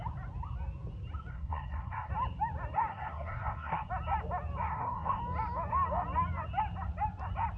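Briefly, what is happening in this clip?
A group of coyotes yipping and howling together, many voices overlapping.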